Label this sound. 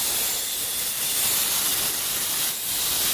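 circular saw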